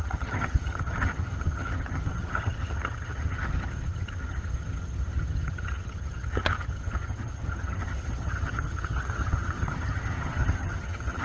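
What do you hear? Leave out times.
Footsteps crunching over hard snow and ice in an uneven walking rhythm, with wind rumbling on the microphone.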